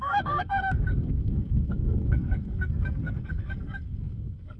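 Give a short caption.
A flock of snow geese calling loudly and continuously, mixed with a hunter's mouth-blown goose call.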